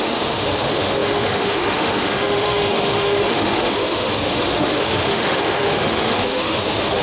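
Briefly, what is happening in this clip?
Wood-Mizer LT70 diesel band sawmill running through a poplar log.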